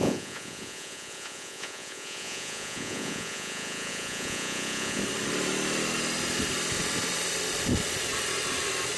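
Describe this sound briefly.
BMW R18 Transcontinental's boxer-twin engine running under way, heard faintly with road and wind noise and a thin whine.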